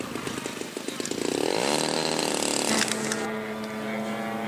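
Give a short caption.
Large-scale radio-controlled airplane's engine running throttled back on a landing approach and touchdown.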